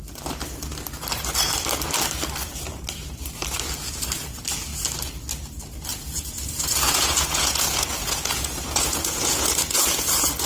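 Sheets of newspaper rustling and crinkling as they are handled and folded, with a louder flurry of crackling near the end as a sheet is shaken open.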